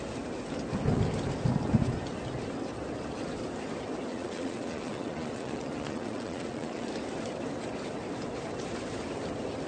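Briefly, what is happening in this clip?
Steady rain falling.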